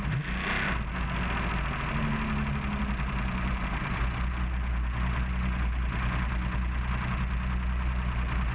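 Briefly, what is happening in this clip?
Racing powerboat's outboard engine running at low speed, a steady low drone heard from on board.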